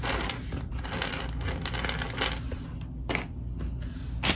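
Small plastic game figures clicking and clattering against each other and the wooden tabletop as a hand moves a heap of them, in a few scattered clicks.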